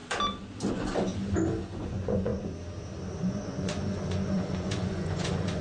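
KONE traction elevator car starting its descent: a few clicks and knocks in the first two seconds as it gets under way. Then a steady low hum with a faint high whine from the traction machine while the car travels down.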